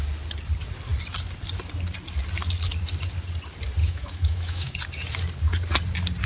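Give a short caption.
Small clicks and rustles of a thin plastic strip being wrapped and knotted around a live mud crab's shell, over a steady low rumble.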